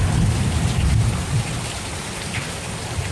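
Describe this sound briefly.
Thunder rumbling over steady heavy rain.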